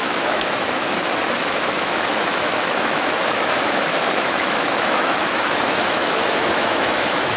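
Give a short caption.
Rain falling steadily onto moving floodwater: an even, unbroken hiss.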